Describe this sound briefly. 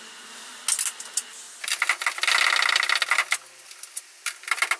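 Socket ratchet clicking in quick runs as the 10 mm bolts holding a van's steel bulkhead are undone.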